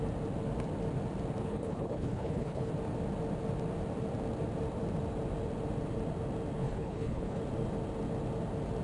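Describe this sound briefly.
Airbus A320 cabin noise beside the wing-mounted engine on the approach: a steady rumble of engine and airflow with a constant hum.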